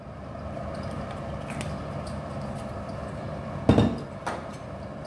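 A glass bottle knocking down onto a kitchen counter about three and a half seconds in, followed by a lighter knock, over a low steady hum.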